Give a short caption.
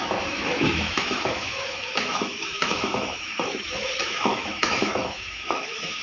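Chicken curry sizzling in a black kadai over a gas flame, with a spatula scraping and clacking against the pan as it is stirred.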